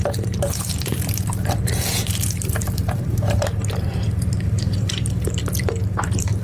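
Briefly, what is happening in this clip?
Close-miked wet eating sounds of saucy, cheesy noodles: slurping, squishing and chewing, dense with small sticky clicks, and now and then a tap of chopsticks on the bowl or metal tray, over a steady low hum.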